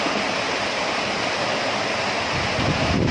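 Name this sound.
waterfall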